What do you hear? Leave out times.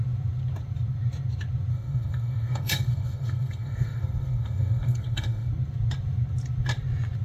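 Small metallic clicks and ticks of a screwdriver turning screws on a chainsaw's new muffler.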